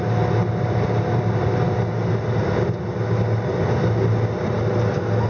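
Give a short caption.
Pilatus single-engine turboprop's Pratt & Whitney PT6A engine running steadily, heard inside the cockpit as a loud, even hum with a steady whine over it.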